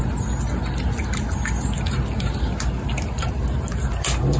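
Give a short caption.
Cat eating wet food from a plate: faint, scattered small clicks of chewing and licking.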